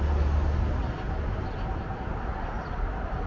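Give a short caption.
City street traffic: a steady low rumble of passing cars and trucks.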